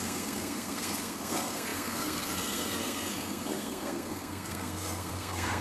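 Batter paratha cooking under a glass lid in a frying pan over a gas flame: a steady soft hiss and sizzle, with a low steady hum underneath.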